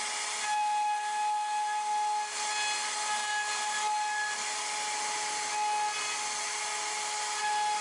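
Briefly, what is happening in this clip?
CNC router spindle whining at a steady pitch with a hiss of cutting as its small bit carves a relief into a wooden door panel.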